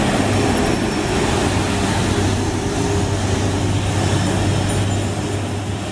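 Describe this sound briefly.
2005 Seagrave aerial ladder truck's diesel engine pulling away under power, a loud steady low drone that fades gradually as the truck drives off.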